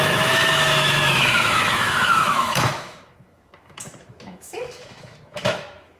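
Magimix Cook Expert food processor running with a steady whine as its 2 mm slicing disc cuts carrots and celery, then slowing, dropping in pitch and stopping with a clunk about two and a half seconds in. A few light knocks and clicks follow.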